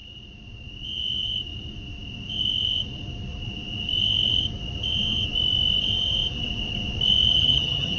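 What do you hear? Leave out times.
Crickets chirping.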